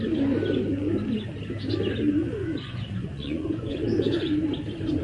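Several domestic pigeons cooing, their low coos overlapping one another.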